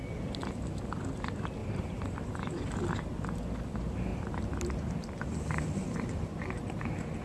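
A cat chewing and nibbling at a small piece of food held in the fingers: a string of faint, irregular little clicks.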